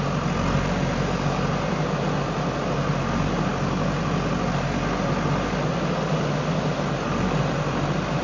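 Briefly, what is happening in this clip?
JCB backhoe loader's diesel engine running steadily as the machine manoeuvres, a continuous low engine note with no pauses.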